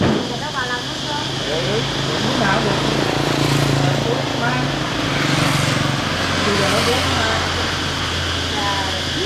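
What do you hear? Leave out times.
Road traffic passing on the street: a steady engine hum with several vehicles going by one after another, each swelling and fading.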